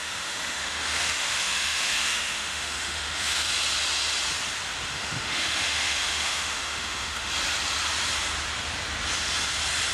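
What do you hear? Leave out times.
Peppercorn A1 Pacific steam locomotive 60163 Tornado starting away with its cylinder drain cocks open.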